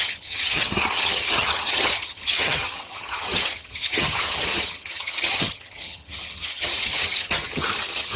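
Plastic bags and wrapping crinkling and rustling in irregular surges as packed items are handled.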